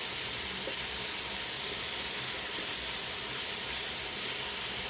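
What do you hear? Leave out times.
Chicken pieces frying in a stainless-steel pan, sizzling steadily.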